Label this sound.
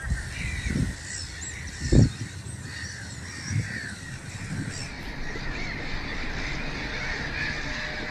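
gull colony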